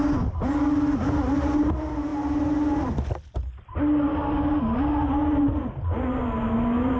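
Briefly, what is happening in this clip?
Electric drive motor of a Pro Boat Riverine Patrol Boat RC model whining at speed, heard up close from its onboard camera over a rush of water and wind.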